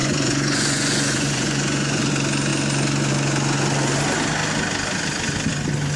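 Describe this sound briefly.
Single-deck diesel bus engine idling with a steady low hum.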